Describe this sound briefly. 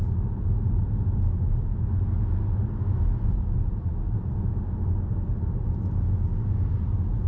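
Steady low road rumble of a car driving, engine and tyre noise heard from inside the cabin, with a few faint small ticks now and then.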